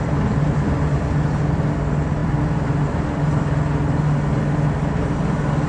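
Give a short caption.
The engine of a heavy road-paving machine runs steadily at a constant low hum.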